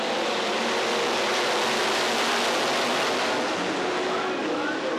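A pack of IMCA SportMod dirt-track race cars running at speed, their V8 engines blending into a loud, steady din with engine notes rising and falling.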